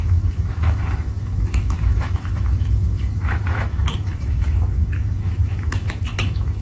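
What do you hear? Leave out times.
Several kittens chewing dry kibble, a steady run of small, irregular crunches as they eat from one bowl. A low steady hum lies underneath.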